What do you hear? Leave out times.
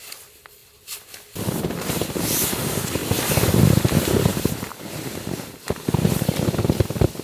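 Crinkly rustling of nylon fabric as a down sleeping bag, a down jacket and the tent are handled and shifted.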